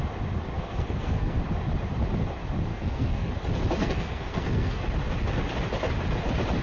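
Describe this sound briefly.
Passenger train running at top speed, heard from aboard: a steady loud rush of wheels on rail and wind, with the clickety-clack of wheels over rail joints.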